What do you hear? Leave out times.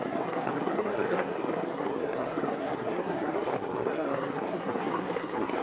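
Mondial Maxi Power Black 140 W 40 cm electric fan running on its lowest speed, a steady rush of air blowing straight onto the microphone.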